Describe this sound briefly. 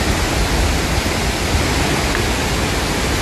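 Steady rush of a large waterfall and the white-water river below it, an even, unbroken noise of falling and churning water.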